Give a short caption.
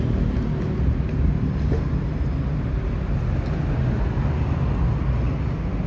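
City street traffic noise: a steady rumble of passing and idling cars with low engine hum.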